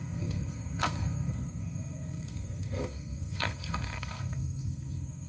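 A sharp knock about half a second in, the loudest sound, then a few fainter knocks, over a steady low hum.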